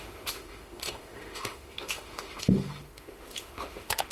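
People chewing and biting into momos, with scattered light clicks of chopsticks and spoons on steel plates. About halfway through comes a single loud knock, a steel tumbler set down on the table, and near the end a quick cluster of sharp clicks.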